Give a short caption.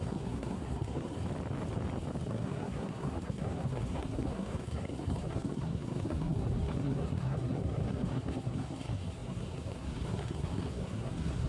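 Wind buffeting a phone's microphone during a high chairlift ride: a steady, rough rushing and rumbling noise that never lets up.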